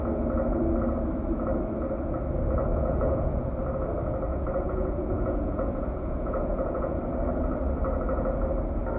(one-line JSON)
{"title": "Autobahn bridge, Köln, Deutschland - railing vibrations", "date": "2017-08-16 16:10:00", "description": "mics attached to a different structure\n(Sony PCM D50, DIY contact mics)", "latitude": "50.90", "longitude": "6.99", "altitude": "53", "timezone": "Europe/Berlin"}